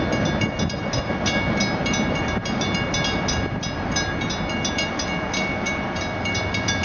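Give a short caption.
Railroad grade-crossing bell ringing in rapid, even strikes over the rumble of a double-stack freight train's cars passing over the crossing.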